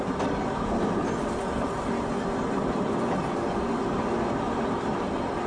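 Volk's Electric Railway car running along its narrow-gauge track: a steady electric hum over the rumble of its wheels on the rails, with a faint click under half a second in.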